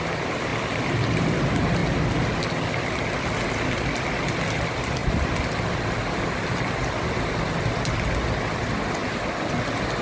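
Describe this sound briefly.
Heavy thunderstorm rain pouring steadily, a dense even hiss.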